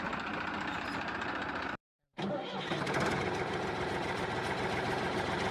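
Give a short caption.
Loud, steady tractor engine sound running with no change in pitch.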